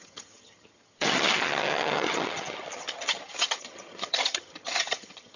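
A single big-bore rifle shot about a second in, its report echoing and dying away over about two seconds, followed by a series of sharp clicks and knocks.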